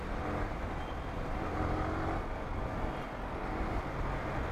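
Motorcycle riding along: the engine runs steadily under a loud, even rush of wind and road noise.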